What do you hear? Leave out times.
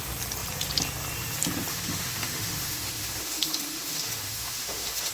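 Breaded chicken nuggets deep-frying in hot ghee in a kadhai: a steady sizzle and crackle of bubbling fat.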